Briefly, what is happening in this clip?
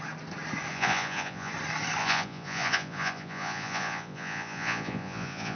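Small radio-controlled combat robot's electric drive motors whirring in short surges as it drives and turns, its wheels scrubbing on rough concrete.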